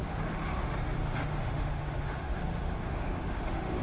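Suzuki Raider 150 carburettor model's single-cylinder four-stroke engine running at a steady cruise, with a steady rush of wind and road noise.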